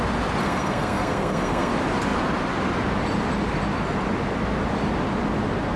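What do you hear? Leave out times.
Steady road traffic noise from a busy multi-lane road, cars and buses passing, with a low steady hum underneath.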